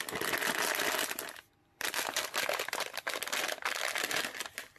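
A cat clawing and biting a plastic cat-treat pouch, making rapid crinkling and rustling, with a brief gap of quiet a little under two seconds in.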